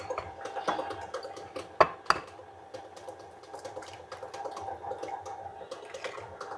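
Electric mixer running steadily, beating butter and sugar as eggs are added one at a time. About two seconds in come two sharp taps, an egg being cracked against a bowl.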